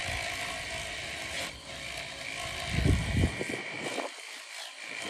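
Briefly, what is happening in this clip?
High-pressure washer running, its water jet hissing and blasting against a watermelon's rind, with two brief breaks in the sound.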